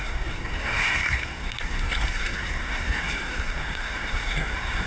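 Sea water washing and swirling around shoreline rocks as a steady rush, with one sharp knock just before two seconds in.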